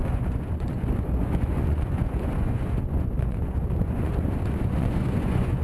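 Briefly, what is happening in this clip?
Airflow in paraglider flight buffeting the microphone of a camera carried by the pilot: a steady, loud, deep rumble of wind noise.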